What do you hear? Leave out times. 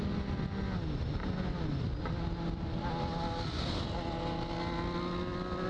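Yamaha XJ6's 600 cc inline-four engine running at a steady highway cruise under heavy wind and road noise.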